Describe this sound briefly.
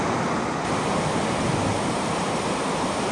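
Steady rush of a shallow river flowing over a gravel riffle.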